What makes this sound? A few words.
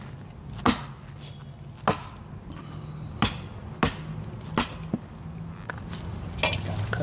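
hand saw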